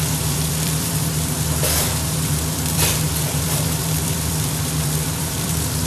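Raw burger patties sizzling in a lightly oiled frying pan over a gas burner, with a steady low hum underneath.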